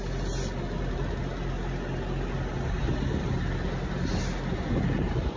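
Semi truck's diesel engine idling with a steady low hum.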